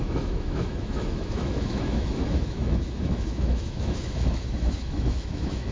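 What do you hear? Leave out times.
Freight train boxcars and tank cars rolling past close by: a loud, steady rumble with wheels clattering over rail joints.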